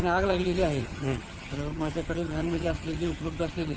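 A man talking over a steady hiss of a water jet from a hose spraying onto burnt, smouldering debris.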